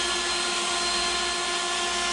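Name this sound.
router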